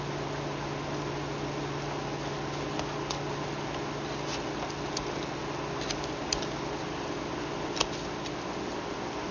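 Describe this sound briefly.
Steady low background hum.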